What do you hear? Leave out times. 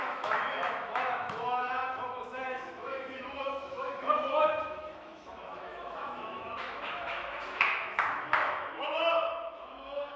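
Men's voices talking and calling out over one another without clear words.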